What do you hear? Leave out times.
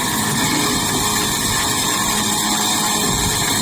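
An 8,500-pound electric winch motor running steadily under load, reeling in its cable as it drags a truck up the deck of a tilt trailer.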